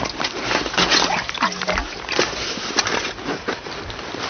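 Fabric rustling and soft knocks of a canteen being pulled out of a canvas canteen-carrier bag and set down on the grass, then hands rummaging inside the bag. Irregular clicks and rustles, busier in the first half and quieter toward the end.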